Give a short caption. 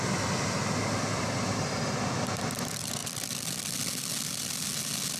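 Black Cat Iron Maiden 500-gram firework cake spraying a fountain of sparks.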